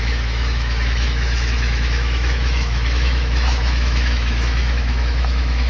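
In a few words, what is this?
truck engine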